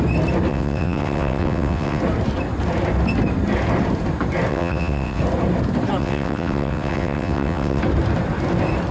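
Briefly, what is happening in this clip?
Narrow-gauge passenger train hauled by the Decauville 0-4-0 steam locomotive Edgar, running along the line and heard from inside a carriage, with wheels clicking over the track.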